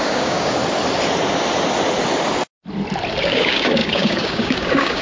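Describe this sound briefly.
Shallow river rapids rushing steadily.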